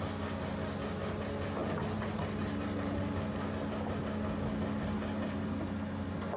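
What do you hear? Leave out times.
CAT 336D2 hydraulic excavator's diesel engine running steadily under load as its bucket digs and scrapes through broken rock, with the rocks grinding and clattering against the bucket.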